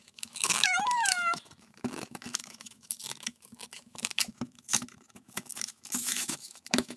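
Toy packaging of card and plastic being torn and pulled open by hand: a run of irregular crinkles, rips and crackles. About half a second in there is a short, wavering, voice-like sound.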